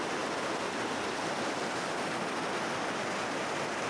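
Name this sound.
stream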